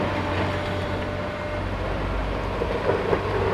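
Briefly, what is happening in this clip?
Caterpillar 140M AWD motor grader's diesel engine running steadily as it plows slush, with a hiss from the blade and tyres on the wet road.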